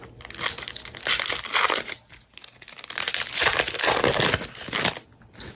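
A foil trading-card pack wrapper crinkling and tearing as it is opened by hand, in two crackly bouts of about two seconds each with a short pause between.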